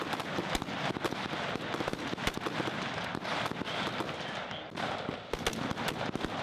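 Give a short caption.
Many rifles firing on a range at once, shots overlapping in a dense, irregular string.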